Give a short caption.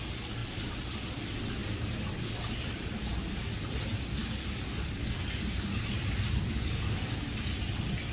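Water fountain splashing steadily, a continuous even hiss of falling water.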